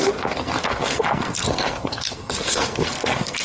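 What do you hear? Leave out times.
Close-miked eating of black bean noodles: wet chewing and mouth-smacking clicks throughout, broken by a few longer slurps of noodle strands.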